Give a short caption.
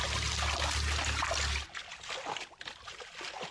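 Rainwater being bailed by hand out of a wooden canoe with a plastic scoop.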